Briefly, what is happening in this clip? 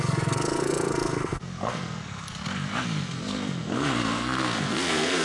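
Honda CRF250R dirt bike's single-cylinder four-stroke engine revving hard up and down as it rides along a forest trail, its pitch rising and falling again and again through the throttle and gear changes.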